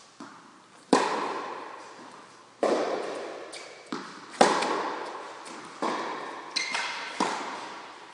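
Tennis ball struck by rackets and bouncing on the court during a rally: sharp pops every second or so, each trailing a long echo in the large hall.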